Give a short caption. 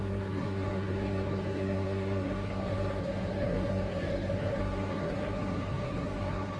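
Thomas 85 skid steer's engine running at a steady speed while the machine drives up a short flight of steps, its pitch shifting slightly a few times.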